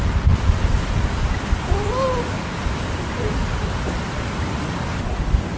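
Soft steady hiss of outdoor ambience, with a faint brief whine that rises and falls about two seconds in.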